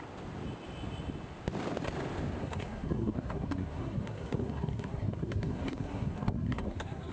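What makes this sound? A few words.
fireworks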